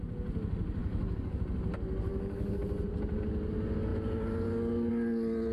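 A vehicle engine running steadily over road rumble, its pitch slowly rising as it picks up speed.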